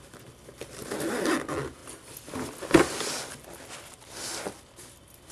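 Zipper of a nylon toiletry bag being pulled open in several scratchy strokes, with the fabric of the bag rustling as it is handled, and a sharp click about two and a half seconds in.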